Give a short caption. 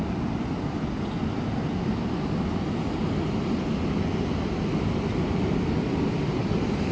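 EU07 electric locomotive pulling two measuring coaches out of the station at low speed: a steady low rumble of wheels on rails with a faint hum.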